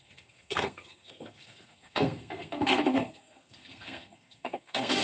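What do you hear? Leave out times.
Metal tools clanking and clattering as they are handled and dropped into a bucket, in several separate bursts.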